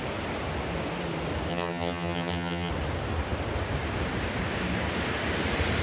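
Waves breaking on a sandy beach, a steady rush of surf that grows a little louder in the last few seconds, with wind buffeting the microphone.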